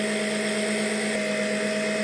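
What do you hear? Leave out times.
A 12-volt electric oil extractor pump switched on.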